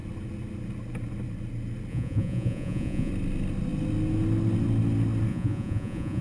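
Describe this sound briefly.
Motorboat engine accelerating from a low run.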